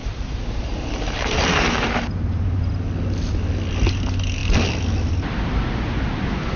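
Trance 2 mountain bike riding past on a dirt trail: tyre noise swelling about a second in, then a single sharp knock about four seconds in, the loudest sound, as the bike goes by.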